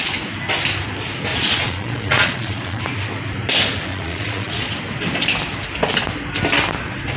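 Footsteps scuffing and gritting on a hard floor, about one and a half steps a second, the loudest about halfway through, with a few sharper clicks near the end. A faint steady low hum runs underneath.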